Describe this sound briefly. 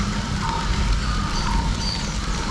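Wood fire crackling under a wok of frying rice, with scattered sharp crackles over a steady low rumble.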